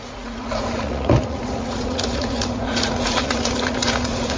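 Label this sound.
plastic bag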